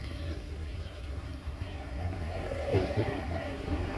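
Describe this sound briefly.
A steady low rumble with scattered bird chirps.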